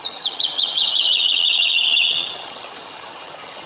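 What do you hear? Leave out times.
Woodlark singing from a perch.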